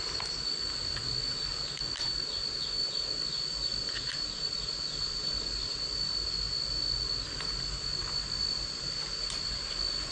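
Steady high-pitched insect trill, like a cricket's, with a few sharp clicks from handling the cable and tester.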